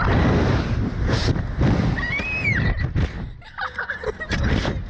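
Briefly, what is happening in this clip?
Heavy wind rush buffeting the on-board microphone of a SlingShot reverse-bungee ride as the capsule is launched and swings through the air, with repeated high-pitched screams from the two riders.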